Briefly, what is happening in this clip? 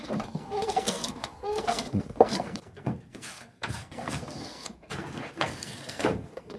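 Draw knife shaving the edge of a hand-split wooden roof shingle held in a wooden clamp: irregular scraping strokes and sharp knocks of wood on wood.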